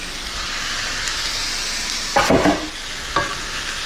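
Stir-fry of tempeh and vegetables sizzling steadily in a hot frying pan. A cluster of knocks comes about two and a half seconds in, with one more knock a second later, as the pan is worked.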